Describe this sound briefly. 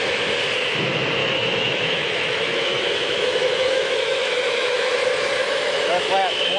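Electric go-kart motors whining as the karts lap the track, the pitch drifting up and down as they speed up, slow for corners and pass.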